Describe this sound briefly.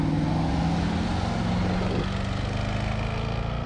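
Pontiac cars' engines revving hard at drag-strip launches, their pitch rising as they accelerate away.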